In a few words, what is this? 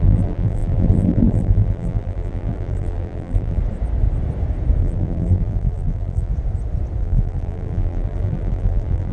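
wind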